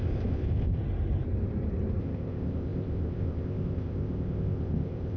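Car driving, a steady low rumble with a knock about half a second in and another near the end.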